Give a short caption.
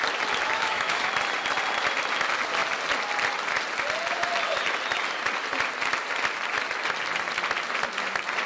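Large audience applauding steadily, a long ovation of many hands clapping at once.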